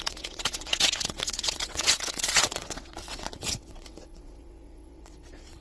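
Foil wrapper of a Pokémon trading card booster pack being torn open and crinkled by hand, a dense crackling that stops about four seconds in.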